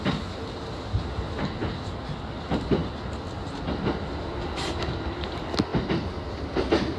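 Yamanote Line electric commuter train running, its wheels clicking and knocking irregularly over rail joints and points under a steady rumble of running noise, heard from inside the train.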